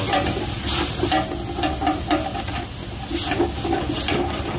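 A spoon stirring and scraping in a cooking pot, with irregular clinks against the pot, while tomatoes and spices sizzle in it.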